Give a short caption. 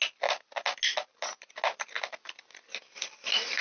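Slate pencils bitten and crunched right at a small handheld microphone.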